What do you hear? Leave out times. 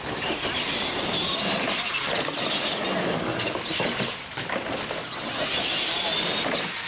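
R/C monster trucks racing: their motors and gearing whine in three surges as they are throttled hard, with a few sharp knocks in between from the trucks landing and hitting the course obstacles.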